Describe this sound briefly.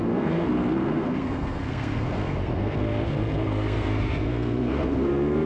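Yamaha motocross bike's engine heard from on board, revving up and falling back again and again as the rider accelerates and backs off around the track.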